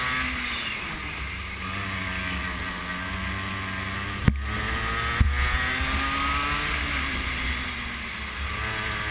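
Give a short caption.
Racing kart engine heard on board, its pitch climbing as it accelerates and dropping as it slows for corners, over and over through the lap.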